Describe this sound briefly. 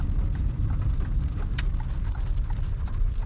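Inside a moving car in the rain: a steady low road and engine rumble, with irregular taps of raindrops on the roof and glass.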